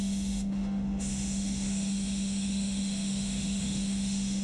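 Sagola 4600 Xtreme spray gun hissing as it sprays plastic wet-on-wet primer. The hiss cuts out briefly about half a second in, then starts again, over a steady low hum from the spray booth.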